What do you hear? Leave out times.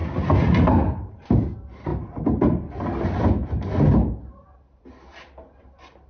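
Wooden drawers of a circa-1900 apothecary cabinet being slid into and out of their cubby holes.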